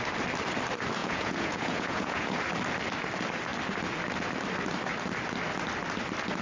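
Audience applauding: many people clapping together, starting as the announcement ends and going on steadily.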